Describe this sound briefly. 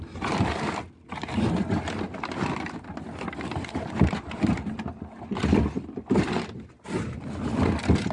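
Gloved hands rummaging through rubbish: plastic bags and paper crackling and rustling, with irregular knocks and scrapes of hard plastic from a discarded printer being handled.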